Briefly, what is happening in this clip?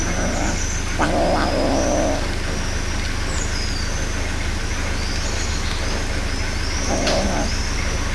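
Kitten growling in several short, rough bouts while it eats, guarding its food from the other kittens.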